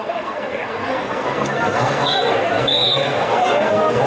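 Spectators chattering around a basketball court, many voices overlapping. A few brief high-pitched tones cut through about two and three seconds in.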